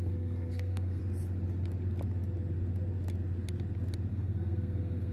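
Steady low rumble inside the cabin of a Boeing 767-300 taxiing on its engines, with a faint steady hum above it and scattered faint clicks.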